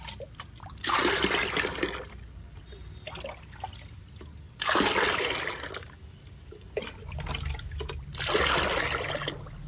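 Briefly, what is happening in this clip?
Water poured into a plastic bucket of fermented rice-starch and mustard-cake liquid fertilizer, splashing and foaming the liquid.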